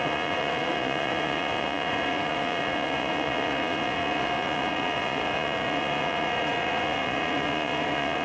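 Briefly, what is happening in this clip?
Airliner's jet engines and airflow heard from inside the passenger cabin: a loud, steady drone with several steady whining tones over a continuous hiss.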